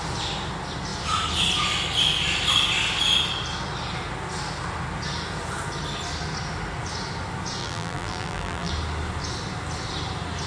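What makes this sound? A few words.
chirping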